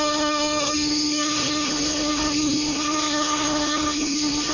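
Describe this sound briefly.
CNC router spindle running with a steady whine while its conical bit cuts a slowly rotating square wooden post.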